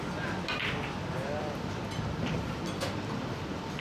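Snooker break-off shot: a quick pair of sharp clicks from cue and balls, as the cue ball is struck and splits the red pack, about three-quarters of a second in. A few fainter ball clicks follow as the balls spread.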